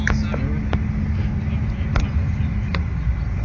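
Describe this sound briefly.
Outdoor ballfield ambience with a steady low hum, broken by a few sharp pops.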